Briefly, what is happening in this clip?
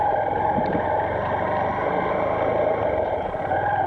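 Motorcycle engine running steadily while riding at cruising speed, with road noise.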